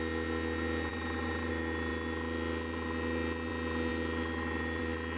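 Portable jobsite air compressor, converted to work as a vacuum pump, running steadily while it pulls a vacuum of about 20 to 23 inches of mercury on a sealed chamber.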